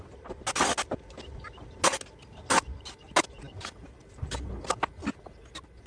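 A rapid, irregular series of sharp knocks and clicks from work on a wooden deck frame, a dozen or more, the longest and loudest about half a second in.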